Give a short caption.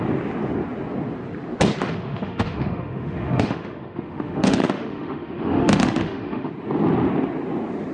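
Aerial firework shells bursting in steady succession.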